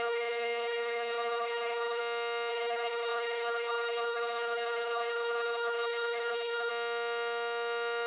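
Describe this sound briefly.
ACA Cyclone outdoor warning siren sounding a loud, steady tone that holds one pitch without winding up or down.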